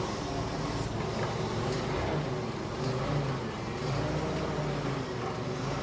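A large engine running steadily, its pitch rising and falling slightly.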